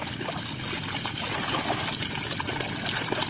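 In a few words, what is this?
pouring water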